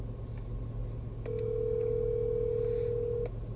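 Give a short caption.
Phone ringback tone of an outgoing call.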